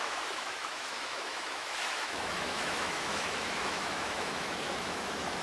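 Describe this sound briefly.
Sea surf.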